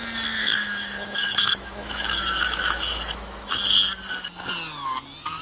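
Hand-held electric rotary tool (Dremel-type) with a milling bit running with a steady whine while the bit grinds and scrapes in uneven bursts against the inside of a hazel-wood cup. Near the end its pitch dips and recovers briefly, and then it runs freely with the bit out of the wood. The cutter takes out only a few chips.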